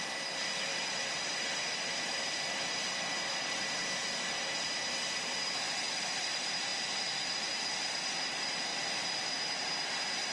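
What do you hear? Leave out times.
Twin-engine F/A-18F Super Hornet jet engines running steadily at taxi power: an even jet rush with high steady turbine whine tones.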